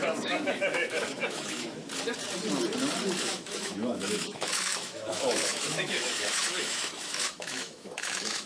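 Indistinct voices of several people talking close by, with frequent short clicks and rustles; the voices fade in the second half while the clicks and rustles continue.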